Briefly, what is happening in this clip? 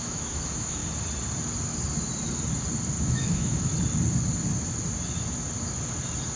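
Steady high-pitched chorus of insects.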